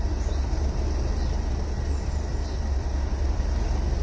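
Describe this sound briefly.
English Electric Class 37 diesel locomotive's V12 engine idling with a steady low throb while it stands with its engineering train.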